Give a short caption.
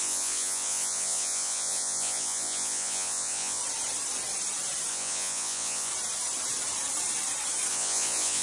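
Spray foam insulation hissing steadily from the spray gun of a DAP 323 foam insulation home kit as it coats a wall.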